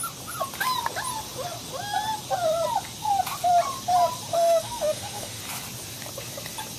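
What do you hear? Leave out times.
German Shepherd–Labrador mix puppies whining and whimpering: strings of short, high, falling whines in three runs with brief pauses between.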